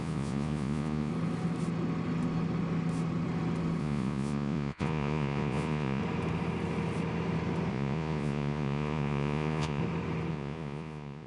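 Six-cylinder 7.1-litre Deutz diesel engine of a Deutz-Fahr Agrotron tractor running steadily as it pushes a snowplow blade. The sound drops out briefly about four and a half seconds in and fades out near the end.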